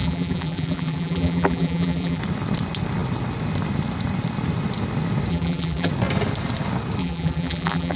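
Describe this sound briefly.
Wood campfire crackling: irregular small snaps and pops with a few sharper, louder pops, over a steady low background.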